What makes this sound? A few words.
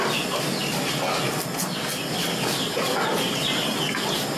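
spray bottle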